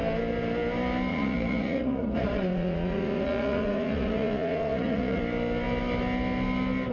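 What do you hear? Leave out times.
Honda Civic Type R engine heard from inside the cabin while the car is driven hard.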